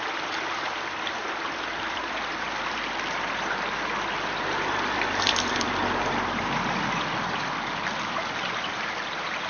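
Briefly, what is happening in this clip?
Steady rushing of flowing river water.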